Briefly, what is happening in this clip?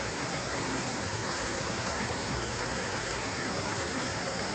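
Muddy flash-flood torrent rushing over a road, a steady, loud rush of fast water carrying mud and debris.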